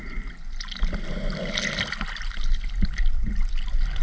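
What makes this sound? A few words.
water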